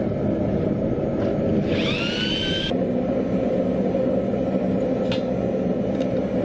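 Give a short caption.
Electric drill with a paddle mixer stirring a bucket of fine silica sand mix.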